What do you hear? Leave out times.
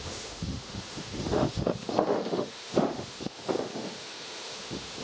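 Wind buffeting the microphone in uneven low rumbles, over a steady hiss of wind through grass.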